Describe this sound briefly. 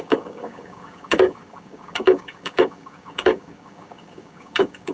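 Light, irregular knocks and clicks of a solid cast resin-and-pebble bowl being handled on a tabletop while it is wiped with a cloth.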